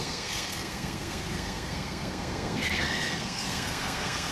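Go-kart engines running on the track, a steady mechanical drone, with a brief high tyre squeal about three seconds in.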